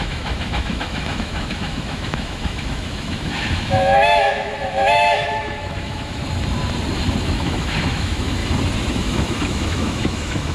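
A 1920 Baldwin 4-6-0 steam locomotive running with a steady rumble, sounding its steam whistle twice about three and a half seconds in: two short blasts about half a second apart.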